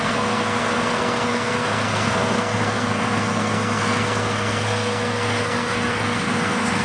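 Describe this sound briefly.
Schlüter tractors' diesel engines working steadily under load, pulling soil cultivation implements through the field.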